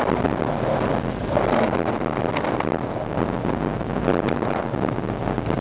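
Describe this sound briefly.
Freshly built 2.0-litre Ford Pinto four-cylinder engine in an Escort rally car, running on throttle-body injection.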